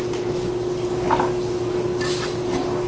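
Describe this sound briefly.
Knife cutting eggplant on a wooden chopping board.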